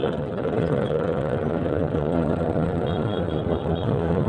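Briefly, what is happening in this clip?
Mahindra tractor's diesel engine running steadily under way, heard from the driver's seat. A few brief vehicle horn toots sound over it.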